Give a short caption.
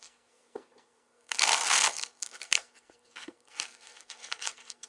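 A knife blade slicing through dense red closed-cell foam, giving crunching, tearing noises.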